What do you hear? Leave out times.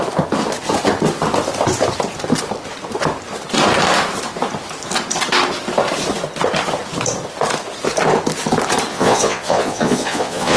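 Weimaraner puppies scampering about on a hard floor: a steady, irregular patter of many small claws and paws clicking, with scuffling as they jostle one another and a few louder knocks.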